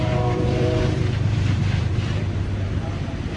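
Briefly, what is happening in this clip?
Steady low rumble of fire engines running at a working structure fire.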